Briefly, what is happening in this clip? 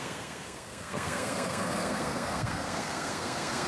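Surf breaking on a sandy beach: a steady wash of waves that swells and eases, with wind buffeting the microphone.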